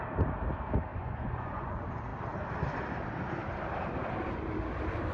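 Porter Airlines Embraer E195-E2 on landing approach passing low overhead, its Pratt & Whitney geared turbofan engines making a steady jet noise that builds slightly as the plane nears. A couple of soft knocks about half a second in.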